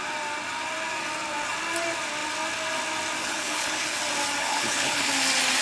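Zip line trolley pulleys running along the steel cable: a steady wavering whine with a rushing hiss, growing louder as the rider nears and loudest near the end.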